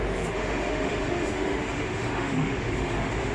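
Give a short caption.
Alstom Metropolis C830 metro train running through a tunnel, heard from inside the carriage: a steady, even rumble of the wheels and running gear.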